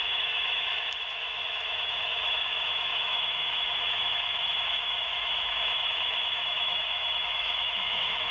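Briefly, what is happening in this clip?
HO scale Southern Pacific diesel model locomotive and its train running along the layout track: a steady, tinny, hissy running noise with no bass.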